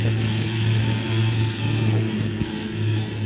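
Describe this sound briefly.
Tractor engine running steadily at working speed while making haylage.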